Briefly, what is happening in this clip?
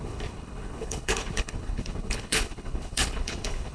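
Plastic snap clips of the Dell G5 5590's screen bezel clicking into place one after another as the bezel is pressed down around the display: a string of sharp, irregularly spaced clicks over soft handling of the lid.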